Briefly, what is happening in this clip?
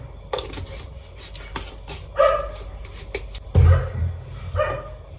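A dog barking in short runs of several barks, broken by pauses.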